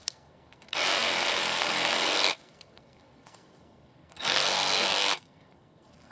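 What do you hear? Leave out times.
Cordless reciprocating saw cutting through roots in soil, run in four bursts.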